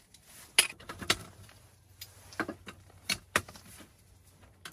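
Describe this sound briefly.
Aluminium camp-cot poles and legs clinking and clacking as they are handled and fitted together: irregular sharp metal clicks, with fabric rustling in between.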